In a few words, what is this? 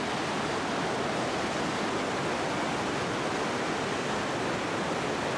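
river cascade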